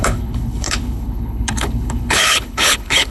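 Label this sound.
drill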